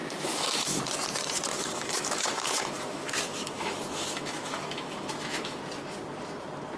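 Paper crinkling with light clicks as a paper ticket is handled at a counter, busy for about three seconds and then fading to faint room tone.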